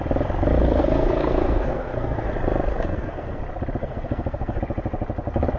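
Honda SL230's single-cylinder four-stroke engine running while the motorcycle is ridden slowly, its note rising and growing louder for about a second starting just under half a second in.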